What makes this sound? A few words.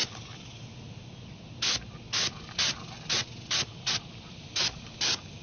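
spray can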